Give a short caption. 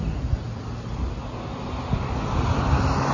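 Low rumble of distant thunder.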